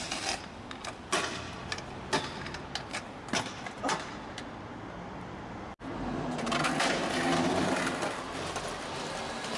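Stunt scooter wheels rolling over block paving, with sharp clacks of the deck and wheels hitting the ground. About five and a half seconds in, this gives way abruptly to a skateboard rolling over the same paving, a louder, rougher rolling noise, with board clacks near the end.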